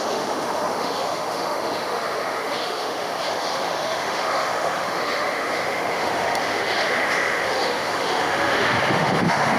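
Steady outdoor rushing noise that slowly grows louder, with scattered short high ticks and a faint low hum in the second half.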